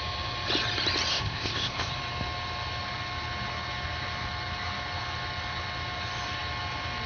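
Sony Aibo ERS-111 robot dog's leg and neck joint motors and gears whirring in a few short bursts about half a second in as it shifts its stance, over a steady faint hum.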